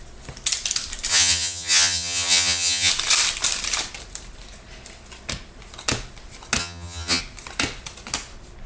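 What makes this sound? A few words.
card pack wrapper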